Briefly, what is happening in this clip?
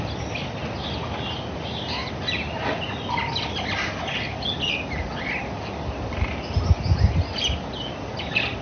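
Birds chirping, many short calls scattered throughout, over a faint steady low background hum.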